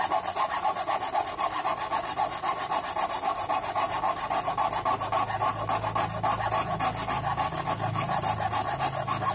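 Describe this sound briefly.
Hacksaw blade sawing into the bead of a used motorcycle tyre, through rubber to the steel bead wire inside, in rapid back-and-forth rasping strokes.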